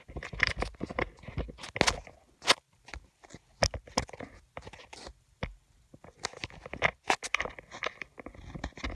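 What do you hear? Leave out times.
Close handling noise right at the microphone.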